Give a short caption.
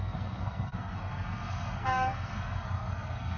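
Diesel engines of heavy dump trucks running steadily, a low rumble, while the raised tipper bodies unload soil.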